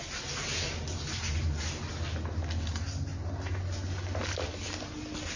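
A puppy tussling with a large plush toy: soft rustling and pattering of paws and fabric on a rug and hardwood floor, with a couple of light knocks about four seconds in. A low steady hum runs underneath.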